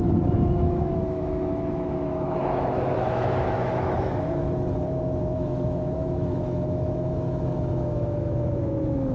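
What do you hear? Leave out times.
Molecula FPV M7 drone's motors and two-blade propellers droning steadily in fast forward flight.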